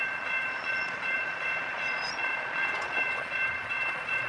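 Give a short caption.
Diesel locomotive horn sounding three blasts.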